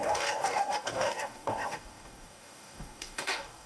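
Metal fork stirring seasoned flour on a ceramic plate: a quick run of scraping strokes that stops a little under two seconds in, followed by a couple of light clicks near the end.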